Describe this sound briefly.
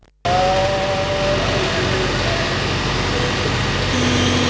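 Engine of a fire service aerial ladder truck running steadily.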